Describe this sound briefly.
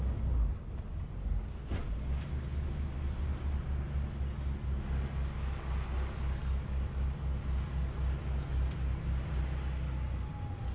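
DAF XF 480's PACCAR MX-13 diesel engine running at low speed, heard from inside the cab while the truck manoeuvres slowly.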